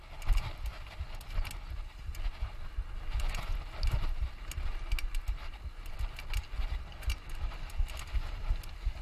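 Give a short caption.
Mountain bike ridden over a rough trail: a heavy, uneven low rumble with frequent sharp clicks and rattles from the bike.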